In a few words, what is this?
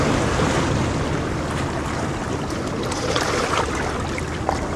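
wind and water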